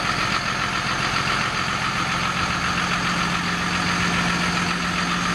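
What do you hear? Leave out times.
Diesel engine of a 2018 Hino 258 tow truck idling steadily, an even hum that holds the same pitch.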